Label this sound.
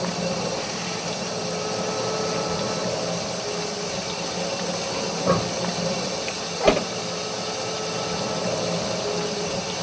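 hiss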